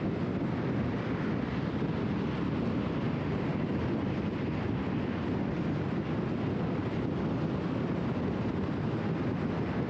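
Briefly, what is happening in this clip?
Steady road noise of a car cruising at highway speed, its tyres rolling on concrete freeway pavement: an even rumble and hiss that holds level with no breaks.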